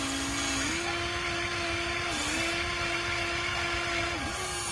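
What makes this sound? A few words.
toy excavator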